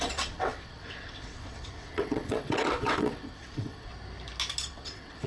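Handling noises: a string of light clicks, knocks and clinks of small hard objects being moved, thickest about two to three seconds in.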